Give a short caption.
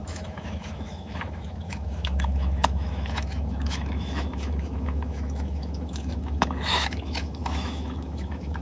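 Close-up chewing and biting of fast food, starting with a chicken nugget: soft wet mouth sounds with small crunches and clicks scattered all through.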